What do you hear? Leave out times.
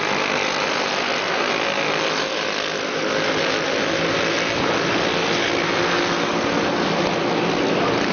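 A field of dirt-oval racing karts with Briggs & Stratton Animal single-cylinder four-stroke engines racing around the track, many engines running at once, their pitch rising and falling as they lift and accelerate through the turns.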